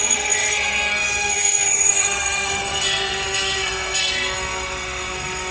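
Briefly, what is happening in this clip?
Several vintage fire-truck sirens wailing together in long, slowly falling tones as they wind down.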